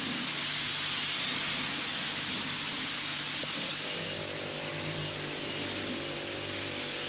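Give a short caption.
High-pressure car wash wand spraying water against a pickup's body panels: a steady, loud spray hiss.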